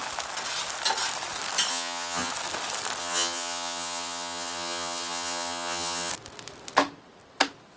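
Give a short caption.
Korean green-onion pancake (jeon) sizzling in oil on a flat griddle, with the occasional sharp tap and scrape of a metal spatula pressing it down.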